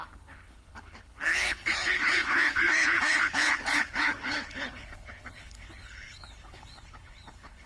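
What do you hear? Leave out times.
A flock of domestic ducks quacking in rapid, overlapping runs, in loud bouts with quieter stretches between.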